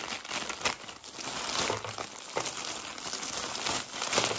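A grey plastic mailing bag crinkling and rustling as hands handle and fold it, in irregular bursts with a few sharper crackles.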